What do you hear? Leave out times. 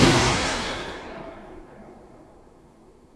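Paraffin-wax and nitrous-oxide hybrid rocket motor firing on a static test stand.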